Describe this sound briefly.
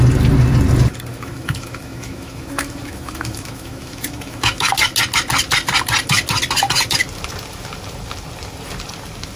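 Cooking sounds from a pot of soup being made.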